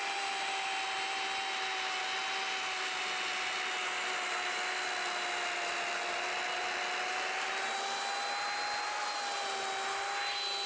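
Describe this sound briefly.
Corded electric chainsaw running continuously as it cuts slices off a log, a steady motor whine over the rasp of the chain in the wood.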